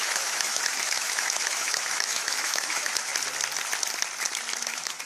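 Audience applauding: many hands clapping together, the clapping thinning slightly near the end.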